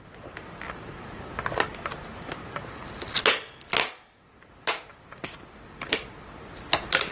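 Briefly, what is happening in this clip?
Stiff clear plastic clamshell packaging crackling and clicking in the hands as a paper barcode sticker is peeled off it: irregular sharp clicks and crinkles.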